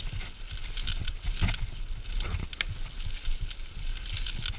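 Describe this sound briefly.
2013 Giant Reign 2 mountain bike ridden over a gravel and dirt singletrack: a steady rush of tyre noise and low rumble, with frequent sharp clicks and rattles from the bike over bumps.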